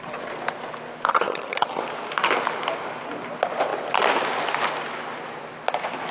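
Sharp, irregular knocks of baseballs at practice, about seven in six seconds, the loudest about four seconds in, each echoing around the domed stadium.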